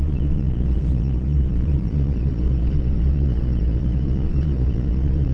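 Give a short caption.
A fishing boat's engine running steadily, a loud low drone.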